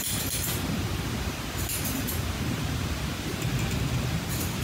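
Scissors snipping through hair with quiet, crisp snips: two near the start, two more about two seconds in and one near the end.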